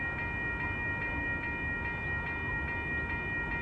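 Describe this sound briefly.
Auckland Transport AM class electric multiple unit approaching and passing.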